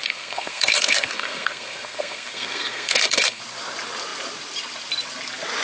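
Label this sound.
camera shutter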